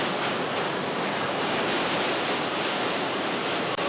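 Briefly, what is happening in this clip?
Steady, even rushing noise of an outdoor stadium crowd and open-air ambience at a soccer match, with no clear single event.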